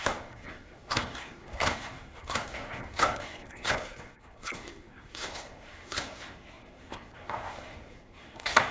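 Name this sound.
knife chopping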